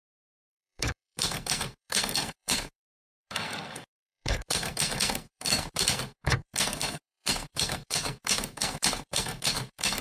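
Manual typewriter keys striking the paper in quick runs of keystrokes with short pauses between words. A softer, longer rasping sound comes about three seconds in.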